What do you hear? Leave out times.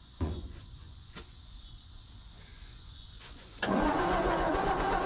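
1954 Ford F250's engine being cranked over by its starter motor without catching: it turns over steadily but does not fire, because the ignition is giving no spark.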